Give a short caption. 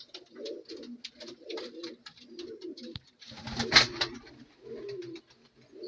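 Domestic pigeon cooing.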